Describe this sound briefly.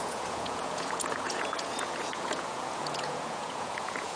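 Large dog lapping water from a plastic bowl.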